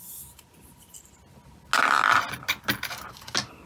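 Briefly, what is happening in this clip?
Small hard clicks and clinks as a tatting shuttle and thread are handled while tatting lace.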